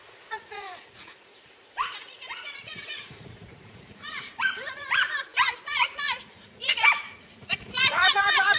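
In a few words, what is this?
dog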